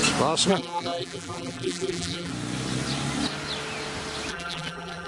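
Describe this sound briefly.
Street traffic.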